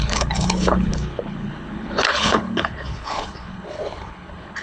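Plastic bag crinkling and rustling as a pistol is handled and packed, with a few sharp crackles at the start and a couple of louder clicks a little over two seconds in.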